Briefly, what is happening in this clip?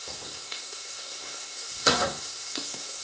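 Chopped onion, carrot and garlic sizzling in oil in a stainless steel pot, stirred with a wooden spoon. A steady frying hiss.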